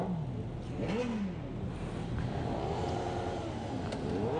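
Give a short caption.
Several motorcycle engines revving over and over, their pitches rising and falling and crossing one another, over a steady low idle.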